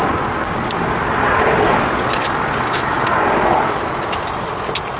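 Small wood fire burning in a wire-mesh box stove, a soft steady rush that swells briefly about one and a half seconds in, with a few sharp ticks.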